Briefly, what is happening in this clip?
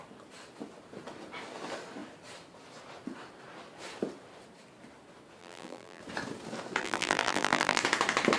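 Small wet dog rolling and rubbing itself on carpet after a bath: scattered rustles and soft knocks of fur and body against the pile.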